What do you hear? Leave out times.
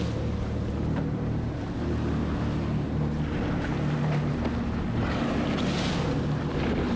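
Yamaha WaveRunner jet ski engine running steadily under way, with water rushing and spraying around the hull and wind buffeting the microphone.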